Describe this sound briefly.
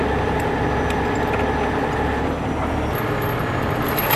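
Heavy diesel equipment running steadily.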